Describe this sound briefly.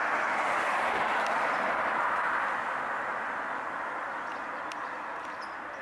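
A road vehicle driving past.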